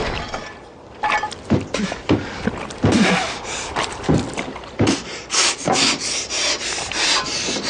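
A man panting and grunting with effort while handling a porcelain toilet tank lid, with a few dull clunks in the first half. Near the end come quick, hard breaths, about three a second.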